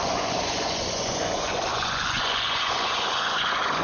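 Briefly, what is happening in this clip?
Shop-made CNC plasma cutter cutting steel plate.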